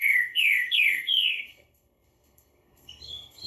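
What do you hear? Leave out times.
Caged songbirds chirping and singing.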